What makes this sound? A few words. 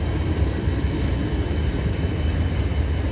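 freight train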